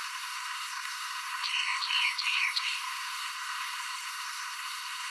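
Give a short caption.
Rock wren singing.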